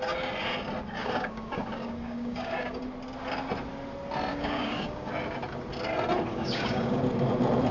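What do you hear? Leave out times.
Inside a JR 211 series 5000 electric multiple unit's motor car, the traction motors and gears whine in slowly rising pitch as the train gathers speed, over a run of knocks and rattles from the running gear and rails.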